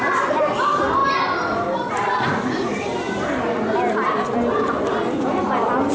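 Many young children chattering and calling out at once, their voices overlapping in a large hall.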